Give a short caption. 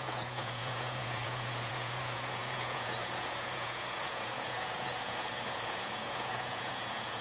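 Ryobi cordless electric pole saw running, a steady high whine whose pitch dips again and again as the chain bites into a tree limb.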